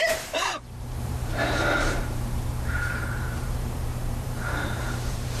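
A young man laughing hard, fading out about half a second in. Then a low steady hum with three soft breaths, about one and a half, three and four and a half seconds in.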